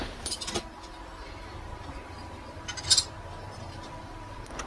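Light clicks and clinks of a small plastic plate and motor being handled: a few faint taps in the first second, and a sharper cluster of clinks about three seconds in.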